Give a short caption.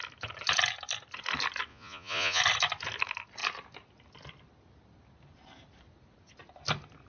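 Clicks and knocks of a plastic toy gumball machine being handled.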